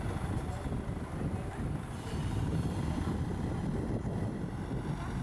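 Diesel dump truck running with its tipper bed raised, rock and soil sliding out of the bed and tumbling onto the pile in a steady low noise that grows a little louder about two seconds in.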